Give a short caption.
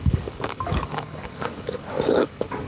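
Close-miked chewing and biting through crab shell, with repeated sharp crunches.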